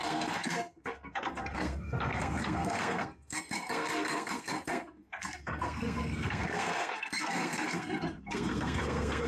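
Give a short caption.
JCB JS205 tracked excavator running, with its hydraulic rock breaker hammering on stone in rapid blows. The sound cuts out briefly several times.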